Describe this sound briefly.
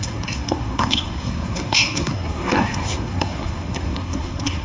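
Tennis rally on an outdoor hard court.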